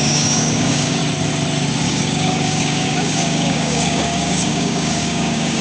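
Steady low mechanical hum, with faint high-pitched insect pulses repeating about every two-thirds of a second.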